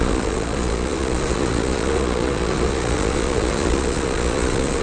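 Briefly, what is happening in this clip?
Automatic car wash drying blowers running: a loud, steady rush of air with a low hum, as a car rolls through on the moving-floor conveyor.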